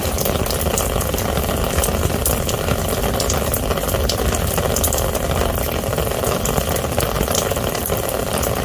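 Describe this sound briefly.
Outdoor air-conditioning condenser running steadily after a new capacitor and hard start kit were fitted: an even whooshing hum with scattered faint ticks.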